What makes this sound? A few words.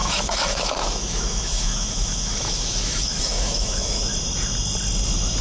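insects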